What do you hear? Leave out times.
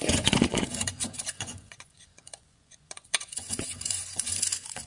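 Handling sounds under a car: rustling and scraping with light metallic clicks as a screwdriver works at the metal clamp holding an old fuel filter.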